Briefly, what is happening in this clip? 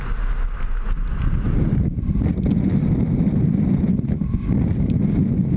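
Kite buggy rolling fast over beach sand: steady rush of wind on the camera with the buggy's rolling rumble and small clicks and rattles.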